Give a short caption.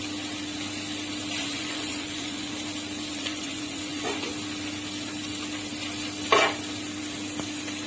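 Pieces of green chicken tikka sizzling in a hot nonstick frying pan, a steady frying hiss.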